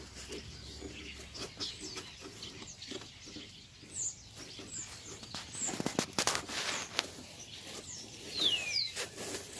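Birds chirping with short falling calls, several in the second half. Light plastic clicks and knocks come in between as a new panel air filter is handled and fitted into a car's plastic airbox.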